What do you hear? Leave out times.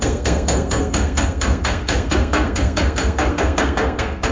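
A body hammer striking the sheet-steel lower body panel of a 1967 GMC van in rapid runs of blows with short pauses between them. This is hammer welding: fresh TIG weld seams are being crushed flat and planished while they are still hot.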